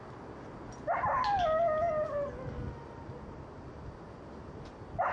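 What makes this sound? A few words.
dog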